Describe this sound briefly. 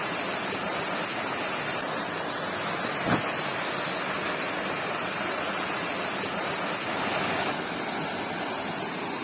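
Waterfall's rushing water: a steady, even noise.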